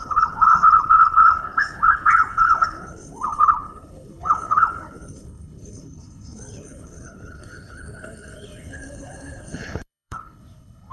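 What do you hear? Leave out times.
Alexandrine parakeets giving short chirping calls in scattered bursts.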